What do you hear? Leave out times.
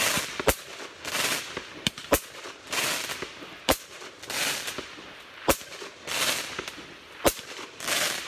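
A multi-shot firework cake firing.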